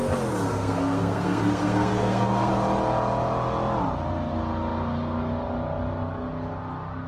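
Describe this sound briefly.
Supercharged 5.4 L V8 of a Ford SVT Lightning pickup launching hard down a drag strip.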